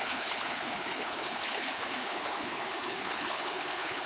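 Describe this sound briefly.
Water pouring from inlet pipes into concrete trout-farm raceway ponds: a steady splashing rush of water.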